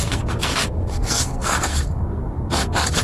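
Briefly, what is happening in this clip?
Irregular scuffing steps on dirt and snow over a steady low rumble.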